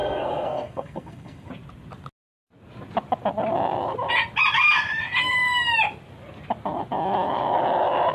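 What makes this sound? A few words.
rooster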